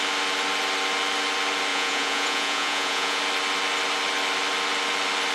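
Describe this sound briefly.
An electric commercial steam cleaner running steadily: a constant machine hum with several steady tones over an even hiss.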